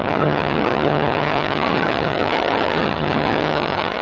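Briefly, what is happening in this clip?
Studio audience laughing.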